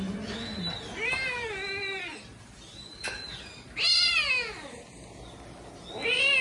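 Kitten meowing three times, each call rising and then falling in pitch; the second call is the loudest.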